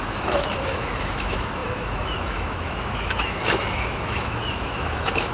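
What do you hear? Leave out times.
Small birds chirping and singing in woodland over a steady low background rumble, with scattered sharp clicks.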